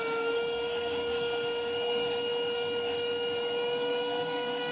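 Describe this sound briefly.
Electric motor and propeller of an RC flying wing running steadily on the bench with a 4S LiPo battery, drawing the battery down to break it in. One steady high whine that creeps slowly up in pitch.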